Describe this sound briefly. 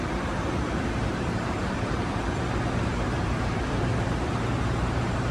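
Steady din of a ship's engine room: running machinery with a low hum under a wash of noise.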